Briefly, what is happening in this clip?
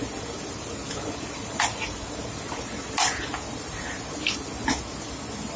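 Spoon knocking against a plastic mixing bowl while stirring chicken pieces in a thick marinade: a handful of sharp clicks.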